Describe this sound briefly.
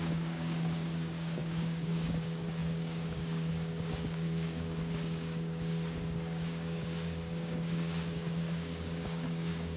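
Small boat's outboard motor running steadily under way, a constant engine hum under the rush of water splashing off the hull and wind buffeting the microphone.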